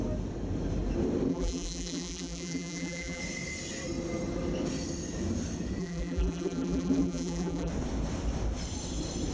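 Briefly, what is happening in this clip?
Freight train cars, autoracks and boxcars, rolling past close by. Their steel wheels make a steady rumble and clatter on the rails, with a high, wavering wheel squeal over it.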